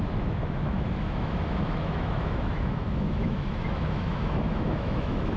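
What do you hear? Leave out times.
Steady, heavy wind buffeting on the microphone of a moving motorbike, with the rumble of engine and road noise underneath.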